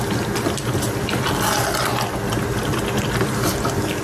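Wooden spatula stirring chicken and potatoes in a steel pot, with scrapes and light knocks against the metal, loudest about a second and a half to two seconds in. Under it runs a steady mechanical hum.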